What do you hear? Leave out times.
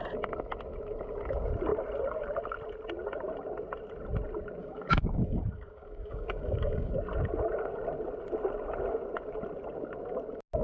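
Underwater sound picked up by a submerged camera.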